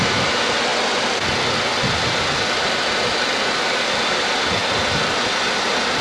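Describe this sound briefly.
Steady rushing airflow and engine noise in an airliner's cockpit on final approach, with the landing gear down and flaps set to 30.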